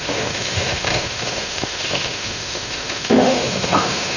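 Burgers, sausages and chicken sizzling on a hot barbecue grill, a steady crackling hiss. Light clicks of tongs against the grates sound now and then, with a louder knock about three seconds in.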